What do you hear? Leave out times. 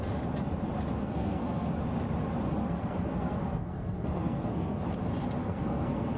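Steady road and engine noise inside a moving Ford E-350 van's cabin.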